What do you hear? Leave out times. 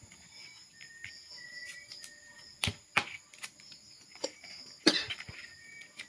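Insects chirping steadily in the background.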